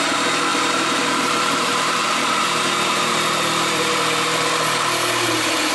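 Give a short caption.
Bosch GST 18V-Li cordless jigsaw running steadily as it saws through a floorboard, its blade depth held to the board's thickness by a wooden offcut under the shoe.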